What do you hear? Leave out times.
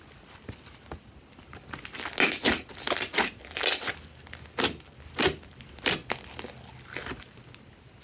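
Hands squeezing and stretching a large mass of glossy slime, making irregular sharp pops and crackles as trapped air bursts.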